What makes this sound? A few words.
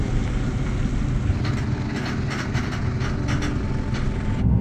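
engine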